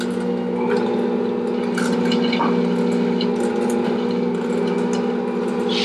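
Electric stand mixer running with a steady motor hum, beating butter, honey granules and eggs into a batter. A few light clicks and taps come from the bowl.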